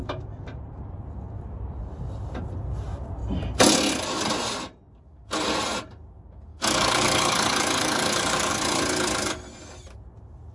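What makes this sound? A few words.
impact wrench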